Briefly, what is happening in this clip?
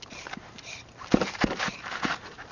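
Cleaver cutting through a head of napa cabbage on a wooden chopping block: irregular crisp crunches and knocks of the blade on the board.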